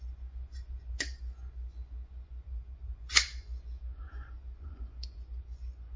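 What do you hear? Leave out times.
Mocenary MK-10 titanium folding knife being opened and closed by hand.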